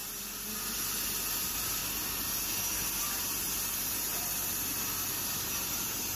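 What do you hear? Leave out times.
A hydraulic excavator's diesel engine running.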